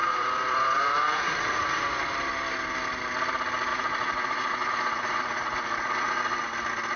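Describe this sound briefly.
Small dirt bike engine under way, heard from the rider's position.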